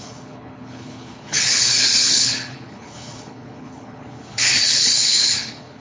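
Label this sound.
breathing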